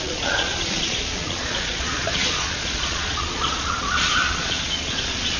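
Outdoor ambience with birds calling: a short high chirp repeated two or three times a second, a brief note about half a second in, and a longer held note about three and a half seconds in.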